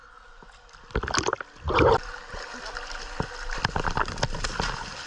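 Sea water splashing and sloshing at the surface against the side of a small boat, with scattered knocks and clatter against the hull and one louder splash about one and a half seconds in.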